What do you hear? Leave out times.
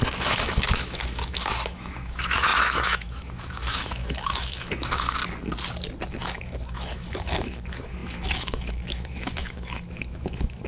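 A person eating close to the microphone.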